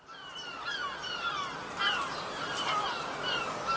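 Garden birds chirping: a dense chorus of short, falling notes overlapping one another, starting abruptly a moment in.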